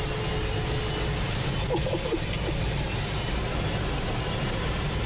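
Steady rush of airflow around a glider in soaring flight, heard from inside the cockpit as a low, even wind noise.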